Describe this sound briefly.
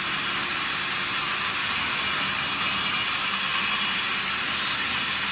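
Single-phase concrete floor grinder running steadily as it grinds a concrete floor, with a vacuum hose drawing off the dust: an even, hiss-like whir with a faint low hum underneath.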